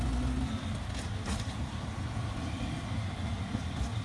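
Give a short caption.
Auto-rickshaw engine running as it drives, heard from inside the open passenger cabin with road noise.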